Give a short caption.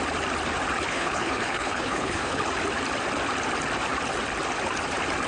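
A small, shallow, partly frozen stream running steadily over stones and between shelves of ice: an even, continuous sound of flowing water.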